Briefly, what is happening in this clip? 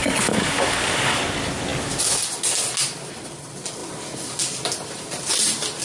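A kitchen knife cutting through soft mochi and clicking against a wooden cutting board.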